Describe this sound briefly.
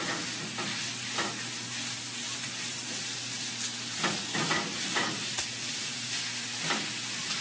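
Sausage with onions and garlic sizzling in a frying pan on a gas stove, while a wooden spatula scrapes and taps against the pan, breaking up the meat. The strokes come irregularly over a steady sizzle.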